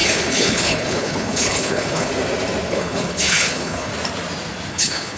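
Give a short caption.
Cars of a Norfolk Southern manifest freight train rolling past: a steady rumble of steel wheels on rail, broken by frequent short wheel squeals and clicks.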